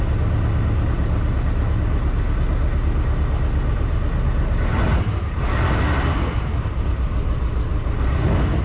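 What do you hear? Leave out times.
Boat engine running steadily out of the water, fed cooling water by a garden hose, with a low, even rumble.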